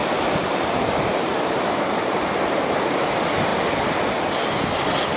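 Steady wash of ocean surf with wind buffeting the microphone.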